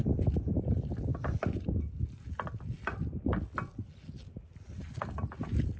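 Hand kneading and squeezing ground lamb mixed with chopped vegetables in a glass dish: irregular squishing and slapping of the wet meat.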